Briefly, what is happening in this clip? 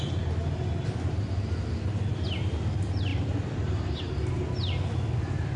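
A bird giving short, sharp calls that slide steeply down in pitch, about ten of them in three small bursts, over a steady low rumble and hiss of monsoon wind and rain.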